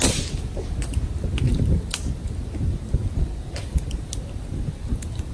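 Campfire crackling: one sharp pop just after the start, then scattered faint crackles.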